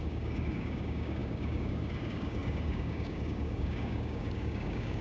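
Steady low rumble of an engine running, even in loudness throughout.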